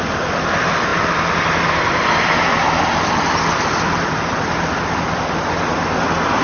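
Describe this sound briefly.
Road traffic: cars passing on the street, swelling and fading several times.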